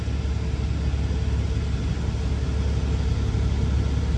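Semi truck's diesel engine idling with a steady low hum.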